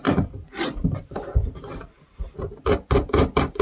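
Hand screwdriver turning out a screw that holds a router's circuit board down: a quick, irregular run of short scraping, rasping clicks.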